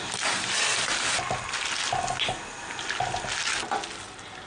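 Hand-pulled noodle dough stretched and slapped about, a run of soft wet slaps and squishes, then cooked noodles lifted dripping into a bowl with chopsticks, with a few sharp clicks.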